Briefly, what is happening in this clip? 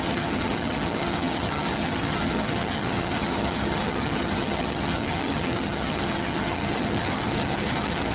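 Steady low mechanical hum under a constant hiss, like a motor or engine running without change.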